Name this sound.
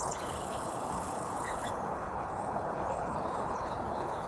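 ambience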